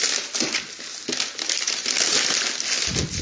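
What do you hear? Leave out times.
Paper crinkling and rustling in irregular handfuls as a gift box is opened and unpacked.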